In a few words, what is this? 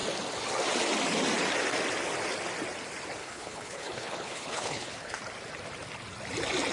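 ocean waves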